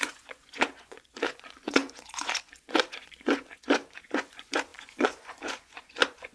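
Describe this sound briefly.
Close-miked chewing of raw shellfish.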